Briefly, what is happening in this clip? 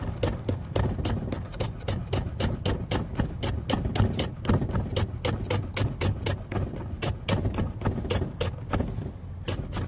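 Kitchen knife slicing a green onion on a wooden cutting board.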